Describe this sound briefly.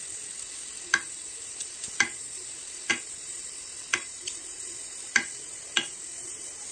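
Gas welding torch flame hissing steadily as aluminum filler rod is melted into a motorcycle engine case.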